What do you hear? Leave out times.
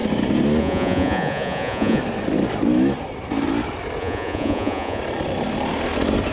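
Dirt bike engine revving in repeated bursts of throttle, its pitch rising with each surge.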